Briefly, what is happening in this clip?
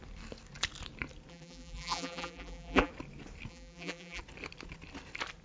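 Close-miked eating of barbecue pork rib meat torn off by hand: irregular chewing and wet mouth sounds with many sharp crunchy clicks at uneven intervals.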